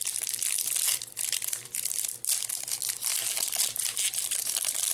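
Foil wrapper of a Yu-Gi-Oh! booster pack being crinkled and torn open by hand: a run of crackling rustles with short pauses between them.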